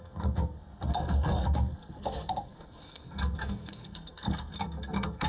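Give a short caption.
Irregular knocks, metallic clinks and rattling as the log-loaded forestry trailer's metal bunk and stakes are handled.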